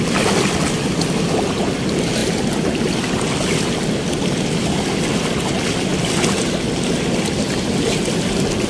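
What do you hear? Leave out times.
Steady rush of water pouring through a sluice gate or weir, with a few brief splashes.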